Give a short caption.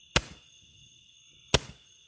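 Roman candle firing its shots.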